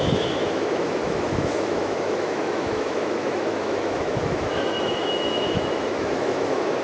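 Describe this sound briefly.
Steady background hiss, with a marker pen writing on a whiteboard and two brief faint high squeaks.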